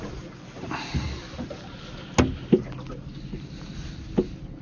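Handling noise in an aluminium fishing boat: a few sharp knocks and taps, the loudest about halfway through, over a low steady hum.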